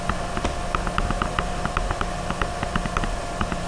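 Light, irregular clicks and taps, several a second, from handwriting being drawn on a computer screen, over a faint steady electrical hum.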